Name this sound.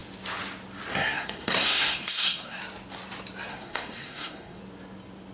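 carpenter's square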